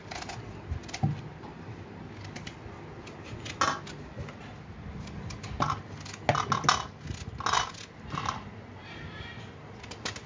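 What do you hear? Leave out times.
A kitchen knife cutting a peeled taro root into chunks, the pieces dropped clinking into an aluminium colander: irregular taps and clicks, with two brief scraping passages.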